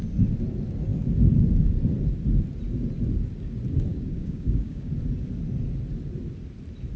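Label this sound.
rumble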